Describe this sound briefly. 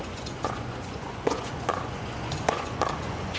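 Paddleball rally: a rubber ball struck by paddles and bouncing off the wall and concrete court, heard as about a dozen sharp pops at irregular intervals, some with a short ring.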